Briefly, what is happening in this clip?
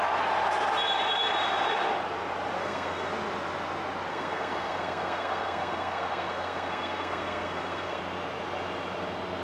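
Field-level ambience of a football match in an empty stadium.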